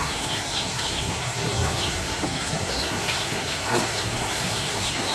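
Chickens peeping faintly: many short, high, falling peeps, several a second, with a soft knock about four seconds in.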